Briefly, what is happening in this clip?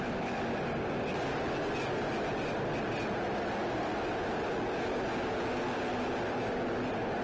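A pack of street stock race cars' engines running together at racing speed on a dirt oval, a loud, steady, unbroken wall of engine noise.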